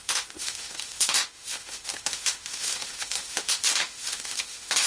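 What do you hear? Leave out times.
Bubble wrap squeezed and popped by hand.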